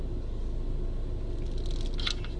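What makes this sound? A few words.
car engine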